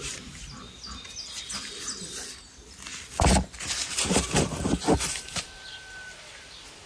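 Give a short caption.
Large stones knocked against one another as they are set into a dug earth pit.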